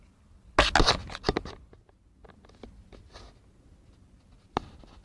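Scratching, crackling rustle close to the microphone, loudest for about a second shortly after the start, then a few faint crackles and a single sharp click near the end.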